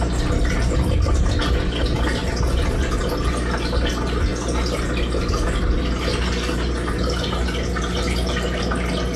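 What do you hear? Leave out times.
Aquarium water bubbling and trickling: air bubbles rising and breaking at the surface of a community fish tank, a steady fine crackle over a constant low hum.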